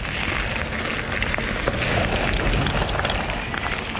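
Mountain bike ridden fast along a dirt trail: a steady rush of wind rumbling on the microphone with rolling tyre noise and a few sharp clicks.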